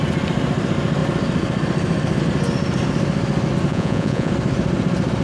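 Steady low rumbling noise with a fast flutter in it, and a faint steady hum above it.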